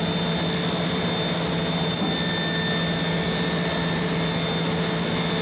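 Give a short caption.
Workshop machinery running: a steady, loud rushing hum with several held tones, broken by a few brief clicks.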